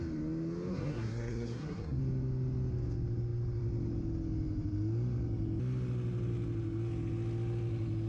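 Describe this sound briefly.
Snowmobile engine being ridden, revving up and easing off over and over as the throttle is worked. Later it runs at a steadier pitch.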